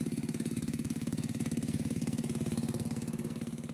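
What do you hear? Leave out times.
Small boat engine running steadily under way, a fast even pulse with a strong low hum.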